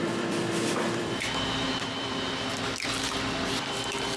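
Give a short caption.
Wet squishing with irregular sharp clicks and taps, the sound of soft bread dough being handled and worked, over a faint steady hum.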